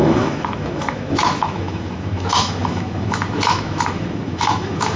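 Plastic trigger of a replacement two-way switch on a corded electric drill being pressed and released, giving sharp clicks about once a second, some in quick pairs. It is a check of the new switch's action in the trimmed handle, with no motor running.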